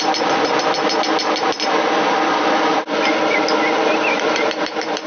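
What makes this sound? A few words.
hammer on anvil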